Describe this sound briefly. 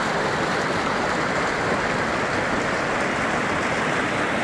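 Muddy flash-flood water rushing through a desert wadi, churning over rocks and small rapids in a steady, loud, unbroken rush.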